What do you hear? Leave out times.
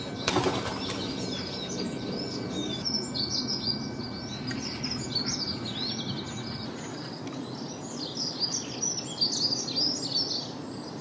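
Small garden birds chirping and singing.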